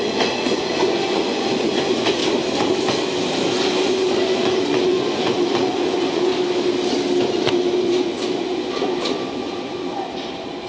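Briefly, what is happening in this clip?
JNR 115 series three-car electric multiple unit running past, its wheels clacking over rail joints.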